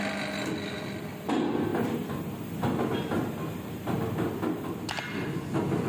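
Mild-steel discs clanking against each other over the running of a flywheel-driven power press, with one sharper metal clank near the end.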